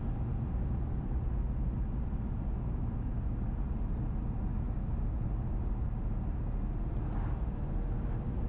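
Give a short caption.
1953 Chevrolet panel truck's inline-six engine running steadily at cruising speed, with road noise, heard from inside the cab; the ride is pretty smooth.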